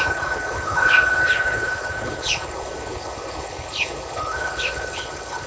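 Metal tube wind chime ringing faintly, a few clear tones held for a second or more, with short high chirps every second or so.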